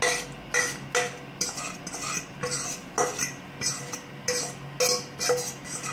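A utensil knocking and scraping against the sides of a metal pot while thick cornmeal porridge is stirred, about two knocks a second. The pot rings briefly after each knock.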